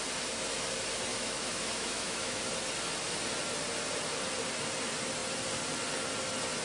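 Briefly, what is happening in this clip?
Stone flour mill plant running: the millstones of a row of stone grinding mills and their electric motors make a steady, even machine noise with a faint steady hum in it.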